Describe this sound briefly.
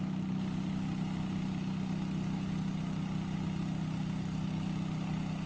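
Heavy engine of a water tanker truck running steadily at low speed, with a steady hiss of water spraying from the nozzle boom.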